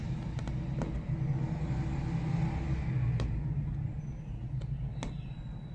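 Steady low background rumble with a handful of sharp, separate clicks.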